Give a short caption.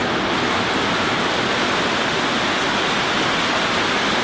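Heavy rain falling, a steady even hiss that starts suddenly and holds level throughout.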